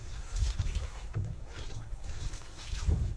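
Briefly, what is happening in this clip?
Canoe being paddled, heard through a GoPro mounted in the hull: paddle strokes and splashing water, with a low wind rumble on the microphone and clunks of the paddle against the gunwale carried through the boat.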